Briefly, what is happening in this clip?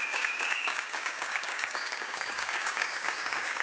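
Audience applauding: many hands clapping steadily, with a few brief high-pitched calls from the crowd over it.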